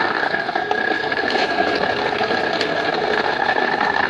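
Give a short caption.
Belt-driven wood lathe running steadily, its motor and spindle turning while the wood is worked; the sound changes abruptly a few times.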